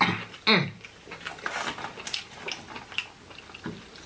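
Mouth sounds of a man eating fried chicken: two short falling "mmm" hums of pleasure in the first second, then soft chewing and lip smacks.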